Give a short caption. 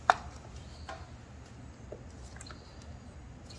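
Scattered light clicks and taps of metal engine parts being handled and worked loose on a Homelite leaf blower engine.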